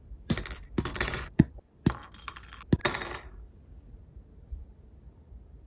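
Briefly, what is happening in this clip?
Chrome-plated plastic kit runner of 1/12-scale spoked wheels clattering and rattling as it is handled, with a few sharp clicks of side cutters snipping parts off the runner.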